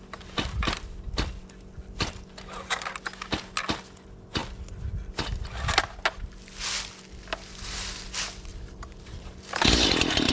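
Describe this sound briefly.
Stihl MS171 two-stroke chainsaw being pull-started: a string of short, separate yanks on the starter cord.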